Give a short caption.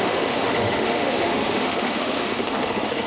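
A helicopter flying close overhead at low height, its turbine engines and rotor running hard. A steady high turbine whine sits over the heavy rushing noise of the rotor.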